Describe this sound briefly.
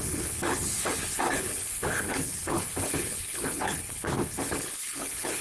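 Chopped onion, tomato and green chilli frying and sizzling in oil in a steel frying pan, stirred with a metal spoon that scrapes and clicks irregularly against the pan.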